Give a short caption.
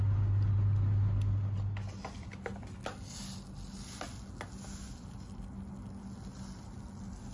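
Plastic grocery bag rustling and crinkling over a steady low hum.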